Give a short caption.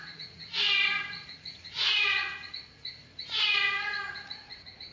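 An animal calling over and over.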